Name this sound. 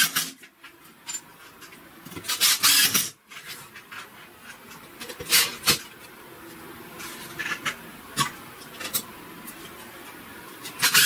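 hand tool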